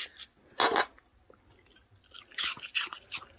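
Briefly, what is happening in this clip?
Small dog biting into and chewing a piece of raw apple.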